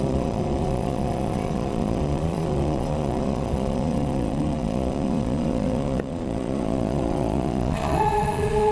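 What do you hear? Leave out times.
Stepper motors of a homemade CNC milling machine whining as its axes move. The whine comes in stretches with a changing pitch.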